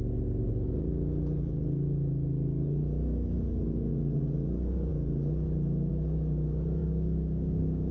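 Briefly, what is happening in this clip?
Side-by-side UTV engine running, heard from the driver's seat, its pitch rising and falling as the throttle changes.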